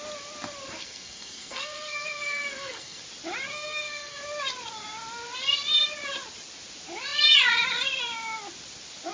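A cat meowing over and over: about five drawn-out meows of a second or so each, the last two louder and higher.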